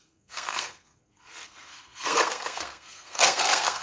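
Crinkling, crunching bursts from the dry spaghetti and its plastic package being handled, three times, the last two loudest.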